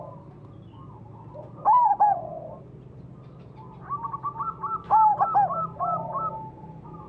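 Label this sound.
zebra dove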